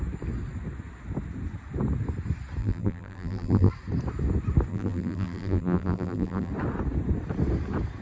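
Wind buffeting the microphone in uneven gusts, heard mostly as a low rumble that surges and falls.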